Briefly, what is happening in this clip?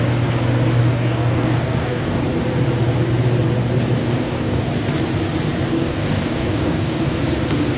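A steady low mechanical hum with several constant pitches under a noisy wash, as from a running motor.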